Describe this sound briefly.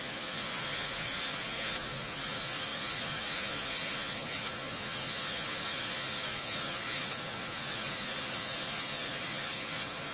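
CO2 laser cutting machine cutting 0.3 mm brass sheet.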